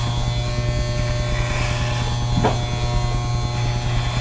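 Corded electric hair clippers buzzing steadily as they are run over a man's head, shaving it close.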